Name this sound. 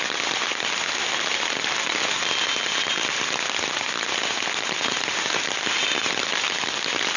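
rain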